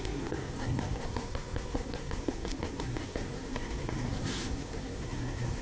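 A Derwent Warm Earth drawing pencil scratching on paper in quick, short, irregular strokes, with one longer stroke about four and a half seconds in. A steady low hum runs underneath.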